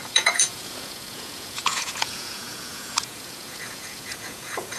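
Light metallic clicks and taps of a steel key-stock bar being slid and seated in a freshly milled slot in an aluminum guide block: a quick cluster of small ringing clinks in the first second, then a few faint, scattered taps.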